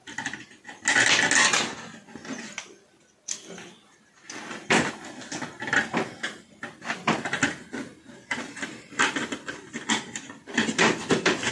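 Irregular clicks, scrapes and light clatter of a screwdriver working the screw terminals of a perforated metal switch-mode power supply, with the metal case and wires being handled. The clicking comes in short spells, loudest about half a second in, with a brief pause around two and a half to three and a half seconds in.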